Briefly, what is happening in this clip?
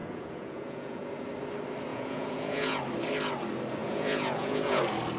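A pack of Stadium Super Trucks racing past at full throttle, their V8 engines running hard.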